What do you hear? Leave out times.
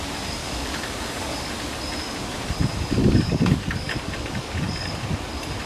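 Steady outdoor background noise with low rumbling, ahead of an approaching severe thunderstorm.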